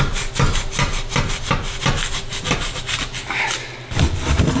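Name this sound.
utility knife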